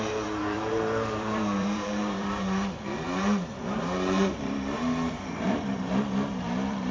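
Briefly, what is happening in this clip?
VVRC 40cc twin-cylinder gas engine of an RC aerobatic plane, exhaust run through a 2-into-1 header into a canister muffler, running in flight; the engine is new and still breaking in. Its pitch rises and falls with throttle and passes.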